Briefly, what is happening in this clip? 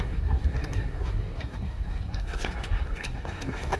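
Hoofbeats of a horse walking on soft wood-chip arena footing, with a person's footsteps alongside, as the horse is led at a walk.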